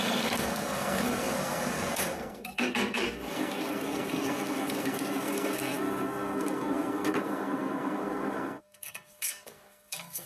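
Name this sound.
angle grinder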